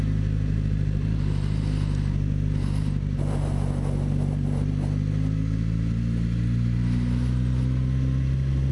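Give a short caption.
Suzuki GSX-S1000Z's inline-four engine running under way with a deep note, its pitch sagging as the bike slows from about 100 km/h to city speed.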